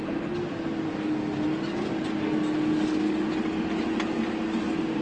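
Tractor diesel engine running steadily under load at about 1,400 rpm, a constant drone heard from inside the cab, its pitch wavering slightly a couple of times.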